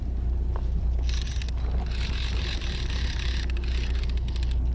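Fishing boat's engine running with a steady low hum. From about a second in until near the end, a hissing rush sits on top of it.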